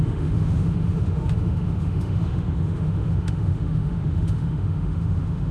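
Car cabin noise while driving: a steady low rumble of engine and road noise heard from inside the car.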